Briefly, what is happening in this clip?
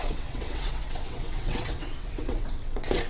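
Cardboard shipping box being handled and opened by hand: faint scattered rustles and soft taps.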